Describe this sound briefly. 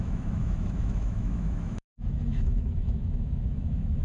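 1956 Ford Thunderbird's V8 running, heard from inside the open cabin as a steady low engine and road rumble.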